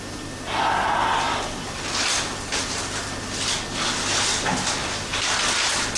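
Wicker rods rustling, creaking and scraping against each other as they are bent and woven by hand into a traditional lobster pot. The sound comes in a series of short, irregular bursts, with a longer scrape about half a second in.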